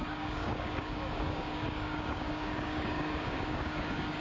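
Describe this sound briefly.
Open water taxi boat running at speed: its motor drones steadily under the rush of spray off the hull and heavy wind on the microphone.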